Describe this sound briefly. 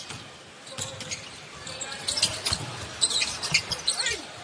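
Basketball being dribbled on a hardwood arena court during live play, with scattered thuds and the steady murmur of the arena crowd.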